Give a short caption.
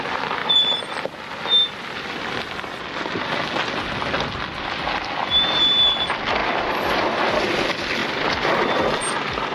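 Mercedes-Benz Sprinter van driving slowly over loose gravel and rough ground, engine running and tyres crunching on stones, getting louder as it comes closer. A few short high squeaks sound over it.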